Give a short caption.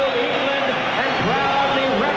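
Large arena crowd cheering and shouting, many voices overlapping at a steady level.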